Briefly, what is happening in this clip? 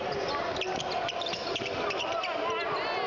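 Basketball game sound in a gym: a ball bouncing on the hardwood court amid a steady chatter of players' and spectators' voices. Several brief high-pitched squeaks come through now and then.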